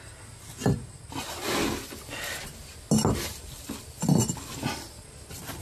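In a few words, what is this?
bricks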